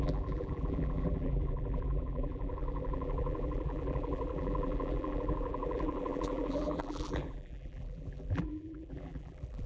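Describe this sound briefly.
Small motorcycle's engine running steadily while riding a rough gravel road, with road and wind noise.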